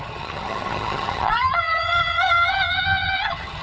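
A woman screaming: one long scream of about two seconds that starts about one and a half seconds in, rises at the onset and is then held with a slight waver. Under it is the steady rush of wind and tyres on the concrete descent.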